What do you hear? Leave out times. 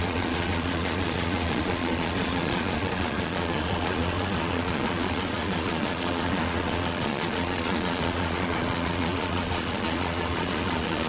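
Diesel engines running steadily just above idle, one of them the Kubota tractor driving the auger, while the auger turns and range cubes rattle through its hopper.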